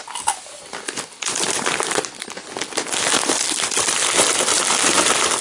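Foil-lined snack bag of Lotte Koala's March biscuits crinkling as it is handled. There is a short spell of dense crinkling about one and a half seconds in, then a longer, louder one from about three seconds until just before the end.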